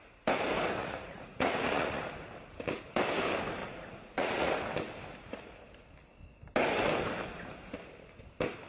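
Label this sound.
firework cake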